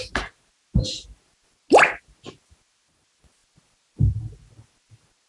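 A man's soft breathy exhale as a laugh trails off, then a short rising voice sound a little over one and a half seconds in, with quiet gaps between.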